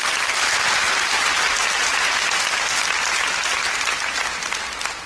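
Concert audience applauding. The dense clapping thins to a few scattered claps and dies away near the end.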